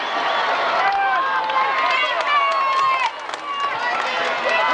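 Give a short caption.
Football crowd in the stands: many spectators talking and shouting at once close to the microphone, a steady mass of overlapping voices.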